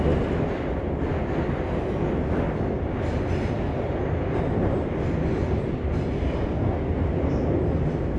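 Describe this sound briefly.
Old resistance-controlled Seoul Metro 2000-series subway car heard from inside as it pulls away.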